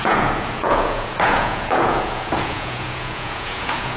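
Footsteps of hard-soled shoes on a wooden floor, about two a second, each with a short ring from the room. They stop about two and a half seconds in.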